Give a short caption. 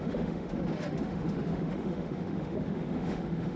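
Car driving over a rough gravel road: steady engine and tyre noise, with scattered clicks and knocks of gravel and the car jolting over the uneven surface.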